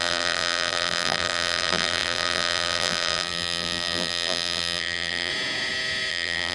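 Steady mechanical whine over a hiss, made of several steady high tones held at once. The mix of tones shifts about three and a half seconds in and again about five seconds in.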